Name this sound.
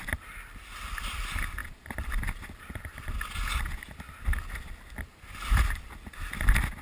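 skis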